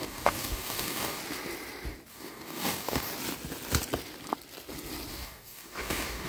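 Irregular rustling and crunching with scattered sharp clicks, as of dry material being handled or trodden.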